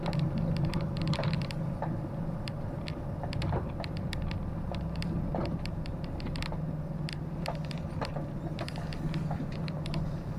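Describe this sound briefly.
A vehicle engine running with a steady low hum, with scattered clicks and creaks of rattling throughout.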